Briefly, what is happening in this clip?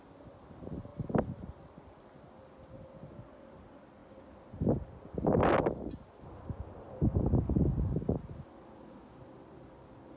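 44-inch Hunter Stratford II ceiling fan running steadily, overlaid by several irregular low thumps and rumbles.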